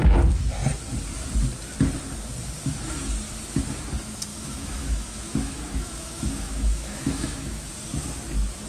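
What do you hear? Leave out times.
Handling noise from a camera being moved about by hand.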